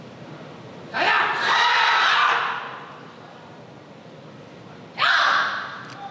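Two loud, breathy human vocal bursts, a longer one about a second in and a short one near the end, against a low hall background.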